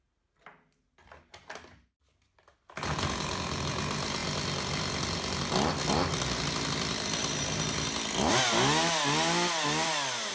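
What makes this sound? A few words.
chainsaw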